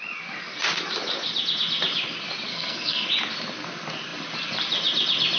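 Campfire of dry sticks burning with a low hiss and scattered crackles, one sharp pop about half a second in. A songbird sings two rapid runs of high repeated notes.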